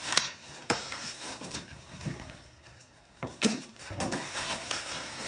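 Clear plastic wrapping crinkling and rustling as it is handled and torn off a box, with snips of scissors cutting through it. Irregular sharp crackles, with a brief lull partway through.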